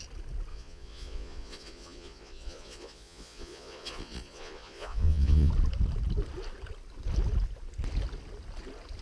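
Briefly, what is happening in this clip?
A small inflatable PVC fishing raft being rowed across a lake: oar strokes and water sloshing against the raft.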